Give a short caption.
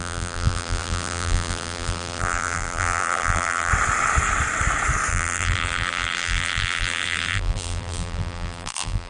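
Bialetti Brikka moka pot brewing on a camp stove.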